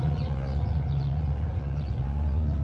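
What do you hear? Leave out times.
Motorcycle trike's engine running under way.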